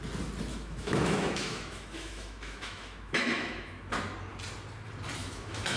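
Plastic strapping bands being cut and pulled off a large cardboard shipping box: several sharp snaps and slaps against the cardboard, with rustling handling noise in between.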